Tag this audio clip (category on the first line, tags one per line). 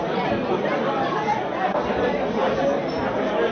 Soundscapes > Indoors
background
people
bar
pub
restaurant
atmos
crowd
ambience
club
chatter
burble